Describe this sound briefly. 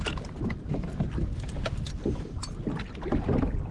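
Small clicks, knocks and scrapes of fishing gear being handled on a kayak.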